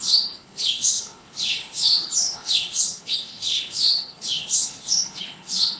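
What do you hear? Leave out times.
A small bird chirping.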